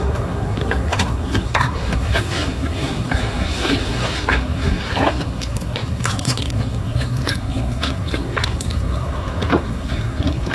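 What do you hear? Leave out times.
Mouth sounds of eating: chewing and biting mouthfuls of spicy fried rice, boiled egg and shrimp, with scattered short wet clicks over a steady low hum.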